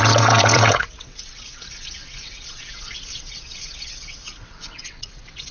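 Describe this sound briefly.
Rice washed by hand in a small bowl of water at a sink.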